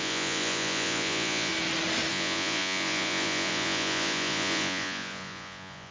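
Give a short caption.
Dremel rotary tool with a small sanding drum grinding the cut fiberglass edge of a speaker hole, its pitch wavering as it bears on the edge, over the steady hum of a shop vac sucking up the dust.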